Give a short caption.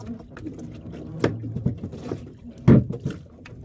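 A fishing handline being hauled in hand over hand on a small boat: a low rumble under irregular knocks and clicks, with a few sharp thumps standing out.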